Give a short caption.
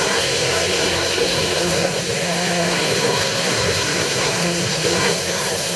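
Grizzly X2 mini mill, converted to CNC, running its spindle steadily with an end mill cutting a 6061 aluminum plate. A machine whine of several steady tones sits over a hiss.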